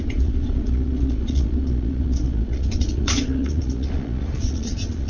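Foil Pokémon booster pack wrapper being picked and pulled at its sealed edge by hand, giving faint scattered crackles and ticks, the sharpest about three seconds in. The stiff wrapper is resisting being torn open.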